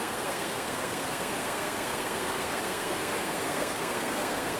溪口, 淡水區, New Taipei City - On the coast
On the coast, Aircraft flying through, Sound of the waves
Zoom H2n MS+XY + H6 XY
New Taipei City, Tamsui District, 15 April 2016